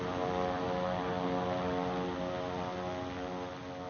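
Twin-engine turboprop plane taxiing with its propellers turning: a steady, many-toned propeller drone over a high, thin turbine whine, easing off slightly near the end.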